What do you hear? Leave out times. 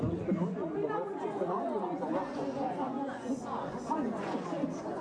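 Several voices talking and calling out over one another: spectator chatter, with no single voice standing out clearly.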